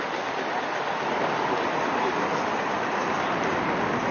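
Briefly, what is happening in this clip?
Busy city-street ambience: a steady wash of traffic noise with the voices of passers-by crossing the road.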